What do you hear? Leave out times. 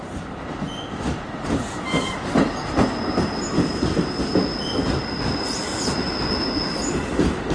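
NJ Transit multilevel commuter train rolling past, its wheels clicking in a steady rhythm over the rail joints with a high-pitched wheel squeal.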